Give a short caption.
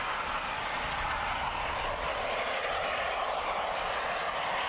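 Three-cylinder LNER A3 Pacific steam locomotive 'Flying Scotsman' working hard up a steep gradient at the head of a passenger train.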